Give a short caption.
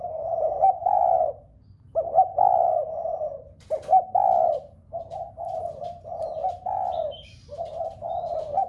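Spotted doves cooing, one coo phrase after another with hardly a break, with faint high chirps from small birds above them.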